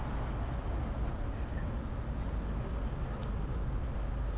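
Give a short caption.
Steady road-traffic noise with a heavy low rumble, heard from a bicycle riding along a busy city street.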